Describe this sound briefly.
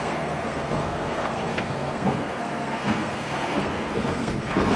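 Wind buffeting the microphone over choppy sea water on a moving boat.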